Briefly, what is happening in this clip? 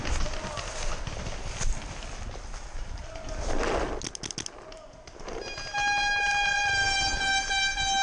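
A quick cluster of sharp cracks from a paintball marker firing.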